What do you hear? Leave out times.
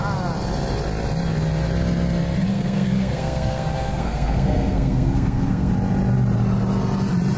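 Dirt bike engines running and revving, the pitch rising in short blips, heard from inside a following car with its own engine and road noise underneath.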